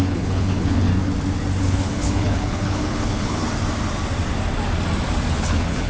Plaza Riosinho, Bolivia - Plaza Riosinho
por Fernando Hidalgo
Our Lady of Peace, Bolivia, 8 August 2013, 09:33